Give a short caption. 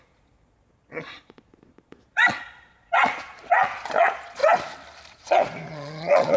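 Border collie barking repeatedly.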